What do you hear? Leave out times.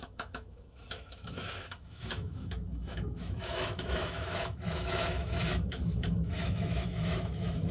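A rotary cutter rolling through white fabric.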